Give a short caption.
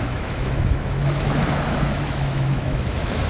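Small waves breaking and washing up a sandy shore, with wind buffeting the microphone.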